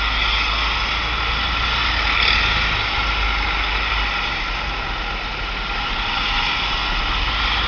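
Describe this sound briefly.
Motorcycle riding in slow city traffic, heard from on the bike: a steady low engine rumble under wind noise on the microphone, swelling briefly a few times.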